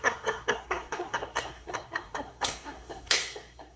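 A person laughing in a quick run of short 'ha' pulses, about four a second, sinking in pitch and trailing off, then two short noisy gasps.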